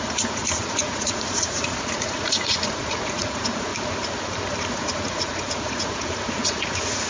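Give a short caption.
Ragdoll cats licking a Ciao Churu lickable paste treat from its tube.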